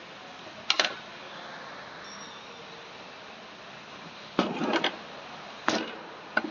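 Metal knocks and clatter from handling a truck starter motor and a hand tool on a workbench: one knock about a second in, a short run of clattering near the five-second mark, then two more knocks as the starter is set down upright.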